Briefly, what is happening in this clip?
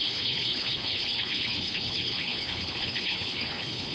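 Evening insect chorus: a steady high-pitched trill with many quick chirps over it, continuing without a break.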